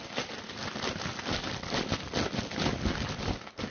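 Clear plastic wrapping around a bundle of bagged diamond-painting drills crinkling as it is handled and pulled open, with dense, irregular crackling.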